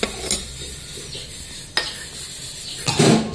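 Clinks and knocks of a stainless-steel mixer-grinder jar and its lid being handled: a few sharp taps, then one louder clatter a little after two and a half seconds in.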